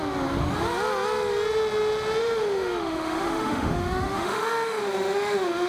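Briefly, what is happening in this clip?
Walkera Rodeo FPV quadcopter's motors and propellers, heard from its onboard camera.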